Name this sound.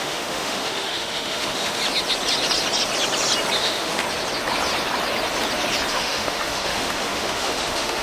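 bird flock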